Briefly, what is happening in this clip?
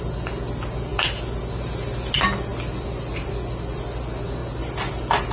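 A handful of small, sharp metal clicks and taps as a screw is backed out of the steel forend iron of an Iver Johnson Champion shotgun with a screwdriver and the small parts are handled.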